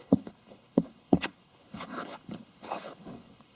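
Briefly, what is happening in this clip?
Small trowel digging and scooping through the soil of a beetle-larva rearing case.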